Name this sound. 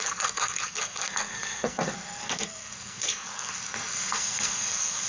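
stir-frying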